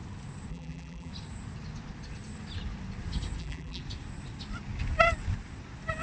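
Two short pitched animal calls about a second apart, with faint high chirps scattered through, over a steady low rumble.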